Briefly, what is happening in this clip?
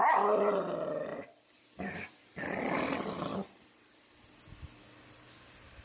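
Two dogs, a black-and-tan puppy and a larger black dog, growling at each other in rough play-fighting, in irregular bursts with short gaps.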